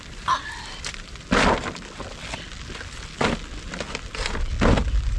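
Three sharp knocks or thuds, the first the loudest, spaced about one and a half to two seconds apart, over a low steady rumble.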